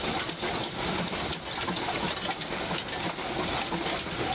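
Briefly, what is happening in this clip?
Narrow-gauge railway train running along the track: a steady rumble and clatter of wheels on the rails and couplings.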